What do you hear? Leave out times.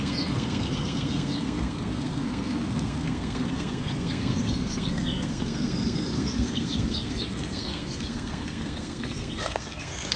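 Steady rain falling, an even hiss.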